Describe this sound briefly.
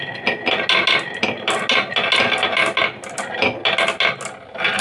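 Glass marbles rolling and clattering down zigzag wooden HABA marble-run slopes, clicking against one another and dropping into a plastic toy dump truck's bed.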